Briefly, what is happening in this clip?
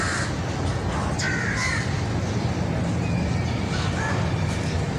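Crows cawing.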